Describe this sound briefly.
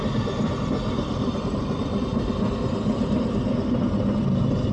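Narrow-gauge steam locomotive hauling a train of vintage carriages past at close range.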